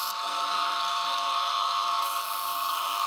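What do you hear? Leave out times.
Lathe running steadily with a whine of several steady tones.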